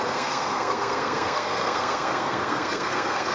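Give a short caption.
Airbus A350-900's Rolls-Royce Trent XWB turbofan engines spooling up to takeoff power.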